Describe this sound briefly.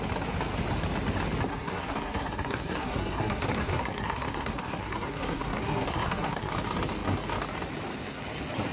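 Rock crusher running and crushing stone: a steady mechanical din full of clattering and grinding rock.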